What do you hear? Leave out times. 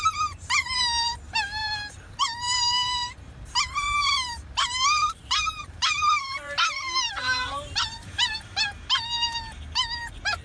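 A young Xoloitzcuintli puppy whining and yelping over and over in short, high-pitched cries, some bending up and down.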